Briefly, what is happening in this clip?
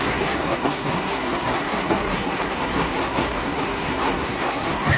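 Hand saw cutting through a birch pole in steady back-and-forth strokes.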